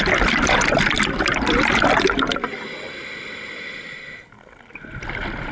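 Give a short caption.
Scuba diver breathing through a regulator underwater.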